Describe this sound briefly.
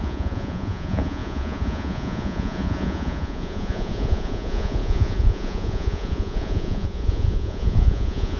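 Wind buffeting the microphone and waves washing past the hull of a sailing catamaran under way at sea, with gusts growing heavier later on.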